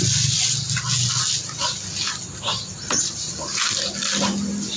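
Manual knapsack sprayer spraying, a steady hiss of mist from the wand nozzle, with a few sharp clicks about three to four seconds in.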